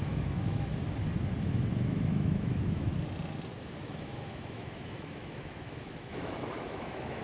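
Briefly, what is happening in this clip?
City road traffic, cars and engines passing on a street.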